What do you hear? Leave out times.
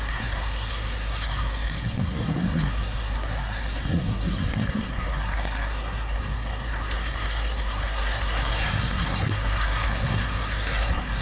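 Massey Ferguson 3095 tractor's diesel engine running steadily under load as it pulls a four-furrow plough, growing louder as the tractor comes closer.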